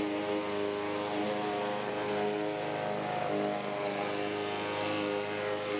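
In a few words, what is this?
lawn mower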